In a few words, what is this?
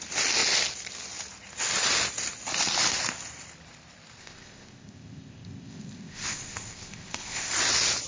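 footsteps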